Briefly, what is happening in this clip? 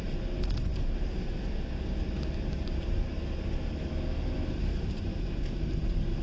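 Car driving, heard from inside the cabin: a steady low engine and road rumble with a faint constant hum.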